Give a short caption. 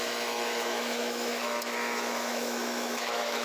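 Forage chopper running steadily while whole corn plants are fed into it and shredded into rolão horse feed.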